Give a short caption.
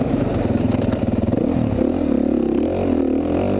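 Honda CRF450 four-stroke single-cylinder dirt bike engine under hard riding on a motocross track, its revs rising and falling again and again with throttle and gear changes, heard from the rider's helmet.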